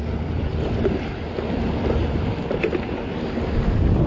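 Wind buffeting the microphone over choppy sea water washing against a concrete breakwater: a steady low rumble that swells near the end, with a couple of sharp clicks.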